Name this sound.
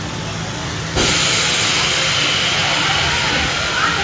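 crowd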